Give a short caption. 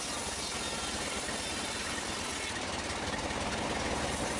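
Sawmill band saw running loudly and cutting through dry kruing timber: a steady, dense rasp of the blade over the noise of the machine's drive.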